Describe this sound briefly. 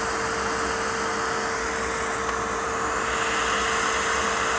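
Hot air rework station blowing: a steady hiss of air with a steady hum under it.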